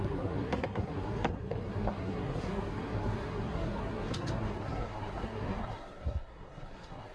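Wood lathe running while a turning tool works the spinning wood: a steady noisy hiss over a low motor hum, with a few sharp clicks. The hiss thins out about six seconds in.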